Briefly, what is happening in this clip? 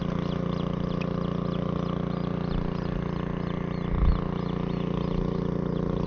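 A steady, unchanging motor hum runs throughout.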